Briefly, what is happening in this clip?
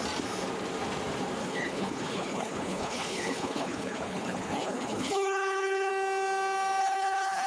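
Diesel locomotive horn blowing over the steady running noise of the locomotive and its wheels on the rails.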